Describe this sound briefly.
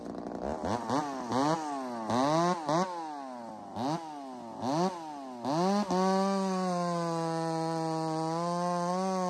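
Ported Husqvarna 266XP two-stroke chainsaw cutting through a log.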